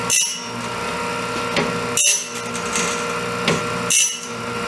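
Homemade bandsaw blade sharpener running: a steady motor hum, with the grinding wheel rasping against a band mill blade tooth three times, about two seconds apart, as the cam drive steps the blade on one tooth at a time. Each grind dresses the front of the tooth profile.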